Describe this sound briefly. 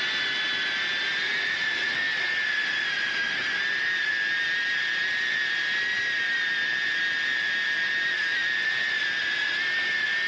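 Electric motor and propeller of an FPV wing whining steadily in flight, heard from the onboard camera; the pitch wavers slightly as the throttle changes.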